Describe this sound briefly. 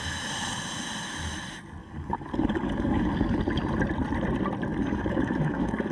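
Scuba diver breathing through a regulator, heard underwater: a short hiss on each inhalation alternates with a longer rushing gurgle of exhaust bubbles.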